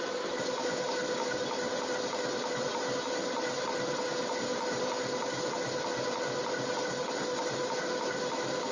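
Klopp metal shaper running, its ram reciprocating at about 190 strokes a minute, roughly three strokes a second. Each stroke gives a short regular clack over a steady motor and gear whine as the tool takes cuts on a part in the vise.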